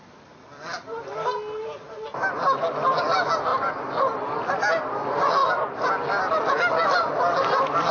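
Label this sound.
goose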